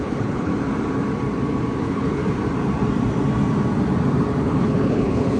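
Tesla Model 3 heat pump system running hard to warm a cold-soaked cabin: a steady whirring hum with a faint high steady tone over it.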